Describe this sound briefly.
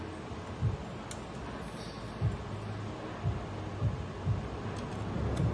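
Hands handling and driving screws into the sheet-metal chassis of a disassembled HP TouchSmart 300 all-in-one computer.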